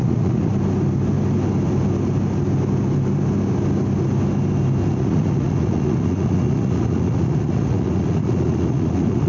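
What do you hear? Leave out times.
Steady cabin drone of an ATR 42-600 turboprop in flight, heard from inside the cabin beside the propeller: its Pratt & Whitney PW127 engines and propellers give a loud, even low hum with a faint high whine above it.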